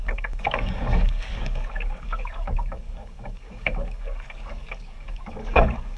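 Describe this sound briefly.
Water rushing and splashing against the hull of a moving sprint kayak, with the irregular slap of paddle strokes over a steady low rumble.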